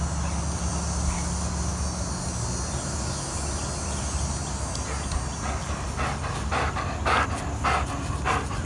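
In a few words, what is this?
dog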